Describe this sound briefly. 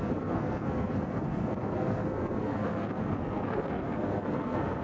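Tohatsu 20 hp EFI four-stroke outboard running steadily at full throttle with the inflatable boat on the plane, its engine tone held level under heavy wind buffeting on the microphone and water rushing past the hull.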